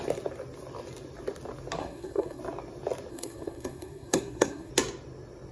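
A black ladle stirring thick coconut-masala curry in a steel pot as it comes to the boil: soft scrapes and squelches, with three sharp taps against the pot a little past halfway.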